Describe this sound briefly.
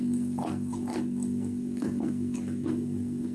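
Mouth sounds of someone licking, sucking and nibbling a pressed block of edible white clay coated with red clay: scattered wet clicks and smacks.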